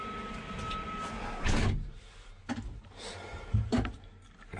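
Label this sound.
door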